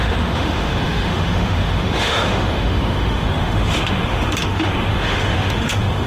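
Scattered sharp clicks and knocks of a glass-paned entrance door being tugged at its handle and intercom bell buttons being pressed, over a steady low outdoor rumble.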